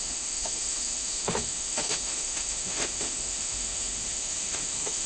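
Steady, high-pitched insect chirring, with a few faint clicks and knocks about one to three seconds in.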